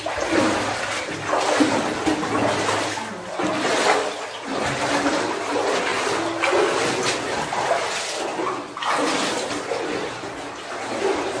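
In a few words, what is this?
wading in water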